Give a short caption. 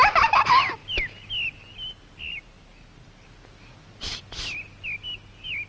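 Small birds chirping in short high calls throughout.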